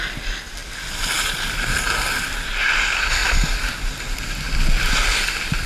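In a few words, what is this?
skis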